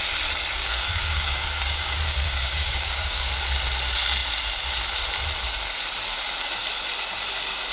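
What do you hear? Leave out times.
Wind rumbling on the microphone in gusts that come and go, over a steady rushing hiss.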